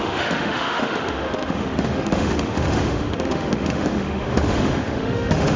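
A dense barrage of aerial fireworks shells bursting together, with many rapid, overlapping bangs and crackles and no let-up.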